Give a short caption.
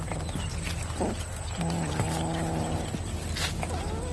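Cats growling and yowling while competing over food.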